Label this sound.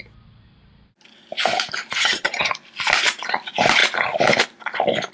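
dog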